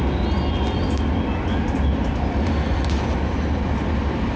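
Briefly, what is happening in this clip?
Steady low background rumble, with a few faint, short high-pitched tones over it.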